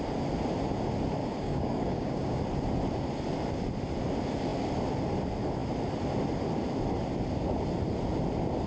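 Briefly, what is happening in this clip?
Steady, loud wind rush buffeting the microphone of a motorcycle-mounted camera at road speed, with no breaks or sudden sounds.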